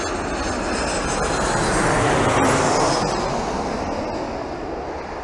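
Boeing 737 jet airliner flying low overhead: engine noise swells to a peak about halfway through and then fades, with a high whine that falls in pitch as the plane passes.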